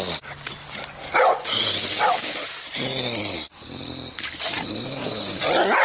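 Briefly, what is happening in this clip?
Loud, drawn-out growling and snarling from a person's voice in long bursts.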